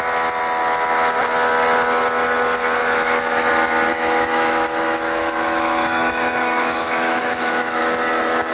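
Shopsmith multipurpose machine running steadily as a shaper, a high whine over a hiss, as its spinning cutter shapes the edge of a board pushed past it to form crown molding.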